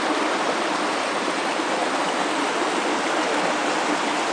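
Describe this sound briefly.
A canyon stream running: a faint, steady rush of water.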